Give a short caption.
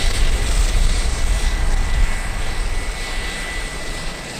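Twin-engine business jet taxiing with its rear-mounted turbofans at idle: a steady jet whine over a broad rush of engine noise.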